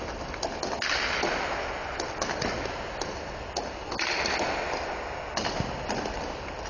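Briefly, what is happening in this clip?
Table tennis ball clicking off bat and table during backhand topspin strokes against backspin.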